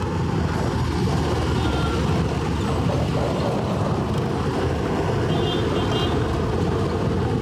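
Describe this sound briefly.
Steady road and wind noise from a Honda SP125 motorcycle riding in highway traffic, with brief vehicle horn toots sounding several times.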